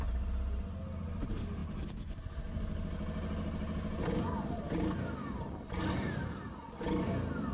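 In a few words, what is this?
ATV engine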